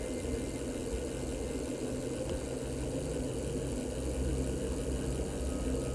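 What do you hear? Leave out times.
Cargo bike tyres rolling on wet asphalt: a steady low rumble with a light hiss, without a break.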